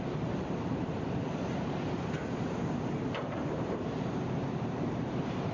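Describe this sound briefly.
Steady, loud rushing noise of a fire engine's running engine and pump feeding charged hose lines, with a few faint knocks of metal tools.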